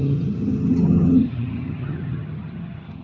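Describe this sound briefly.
A motor vehicle engine revving as it passes, its pitch rising and falling several times.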